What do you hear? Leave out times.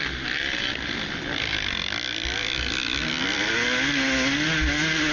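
2005 Suzuki RM250 two-stroke motocross bike's engine running hard and revving up and down as it races over a dirt track, heard through wind buffeting on the mic.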